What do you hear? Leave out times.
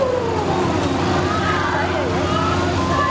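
Fairground swing ride in motion: many riders' voices crying out in long rising-and-falling calls and shouts over a steady low machine hum from the ride.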